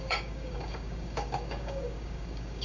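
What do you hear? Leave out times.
Light metallic clicks and clinks from a Remington Model 11 shotgun barrel being handled and fitted back onto the gun.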